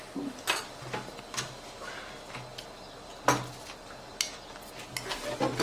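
Dishes and cutlery clinking and knocking, a scattered handful of sharp clinks, the loudest about three and a half seconds in.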